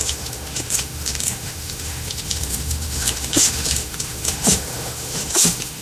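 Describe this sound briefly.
Three-week-old golden retriever puppies squirming together in a pile, with many small wet clicks from their mouthing and chewing at each other.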